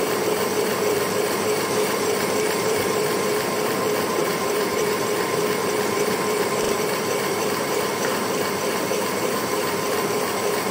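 Ceiling fan running steadily: a soft, continuous rush of air with a faint, steady hum.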